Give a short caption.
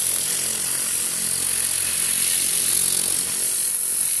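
Compressed air hissing steadily from a Tornador air-powered cleaning gun run at 90 PSI, blasting diluted all-purpose cleaner over an engine bay. The steady engine drone of the generator and air compressor runs underneath.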